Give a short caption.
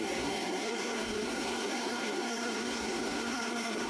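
Electric mixer running with a steady motor hum, beating eggs while sugar is added a little at a time for a fatless sponge.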